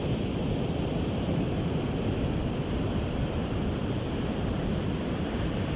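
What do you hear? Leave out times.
Ocean surf on a beach mixed with wind on the microphone: a steady, low-pitched wash of noise with no separate wave crashes standing out.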